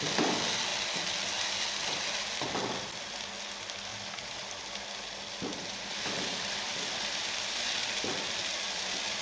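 Chicken masala of onion, garlic, tomato and green chilli sizzling as it is stir-fried in a nonstick wok, with four short knocks of the wooden spatula against the pan. The sizzle dips a little in the middle and comes back up.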